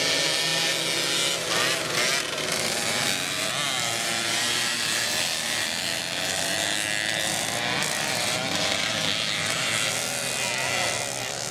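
A pack of small moped engines racing together on a dirt track. Their several pitches rise and fall as the riders rev up and back off.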